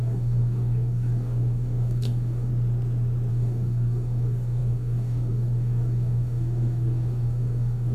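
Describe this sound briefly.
A steady low hum at an even level.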